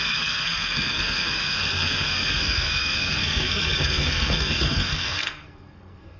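Electric drill running steadily for about six seconds with a 1/4-inch bit, drilling the stripped threads out of a chainsaw cylinder's bolt hole, then stopping; a short click follows near the end.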